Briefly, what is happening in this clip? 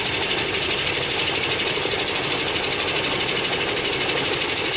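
Helicopter running close by.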